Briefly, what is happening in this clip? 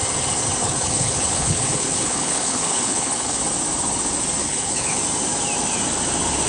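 Steady high-pitched drone of insects in the roadside forest.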